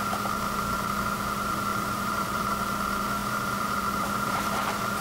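Steady background hum with a constant high tone and a lower tone. A few faint taps of the cardboard box in the hands come near the end.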